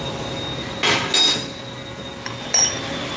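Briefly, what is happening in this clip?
Metal ring set down on a steel lathe carriage: two sharp metal clinks that ring briefly.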